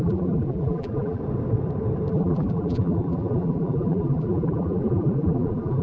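Steady cabin drone of an ATR 72-600's turboprop engines and propellers in flight, heard from inside the cabin beside the engine nacelle: a loud, even rumble with a thin steady whine above it.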